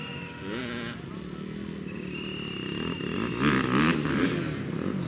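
Dirt bike engines revving, their pitch rising and falling, loudest about three and a half seconds in as a bike accelerates away. A high steady tone sounds twice over them.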